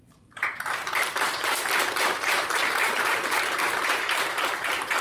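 Audience applauding: many hands clapping, starting suddenly about half a second in and going on steadily.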